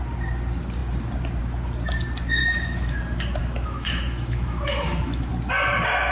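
Two dogs eating kibble from stainless-steel bowls on a tile floor: two sharp metallic clinks of a bowl about four and five seconds in. Faint falling bird chirps near the start, and a short pitched voice-like sound near the end that is the loudest thing.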